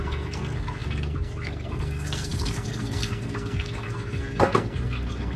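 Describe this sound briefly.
Water spraying from a hand-held hose sprayer in a stainless-steel grooming tub, with a steady hum underneath.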